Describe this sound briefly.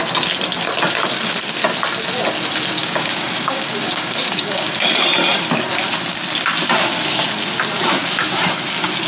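Vegetables and hagfish pieces sizzling in hot oil in a nonstick wok while being stir-fried with a silicone spoon, with small taps and scrapes of the spoon against the pan.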